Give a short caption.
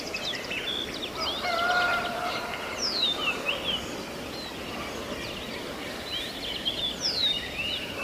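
A chorus of several birds.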